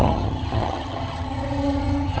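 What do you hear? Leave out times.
Goblin 700 electric RC helicopter flying aerobatics: the motor whine and the whoosh of the rotor blades rise and fall in pitch as it swings about.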